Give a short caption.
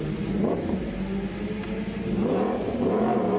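Yamaha R1 sportbike's inline-four engine revved hard as it pulls away.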